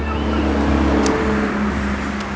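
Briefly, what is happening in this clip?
Hands clapping and slapping together in a two-person clapping handshake routine: sharp single claps at irregular intervals, some in quick runs of two or three.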